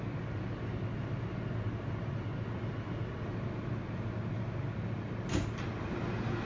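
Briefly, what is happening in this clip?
Subway car interior running noise with a steady low hum as the train pulls into a station.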